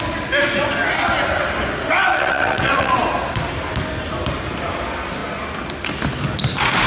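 Basketball bouncing on a hardwood gym floor, with spectators' voices carrying through a large gym. A loud burst of crowd noise rises near the end.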